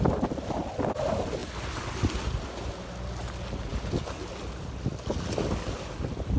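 Wind buffeting the microphone over small waves washing and splashing against the rocks at the water's edge.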